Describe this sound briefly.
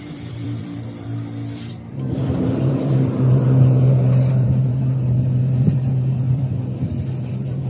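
Wet sandpaper on a block being rubbed back and forth over a tractor's bare sheet-metal hood and side panels, a steady scratchy rubbing.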